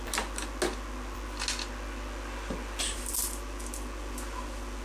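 Screwdriver and small metal screws clicking and tapping on a PC motherboard: a handful of separate light clicks, the sharpest about half a second in.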